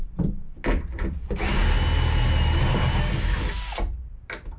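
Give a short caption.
Milwaukee cordless drill boring holes through plywood mounting blocks for through bolts.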